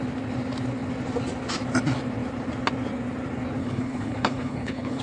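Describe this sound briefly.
A steady low hum with a few short clicks and taps as wire terminals are handled and fitted onto a component mounted on a go kart's metal plate.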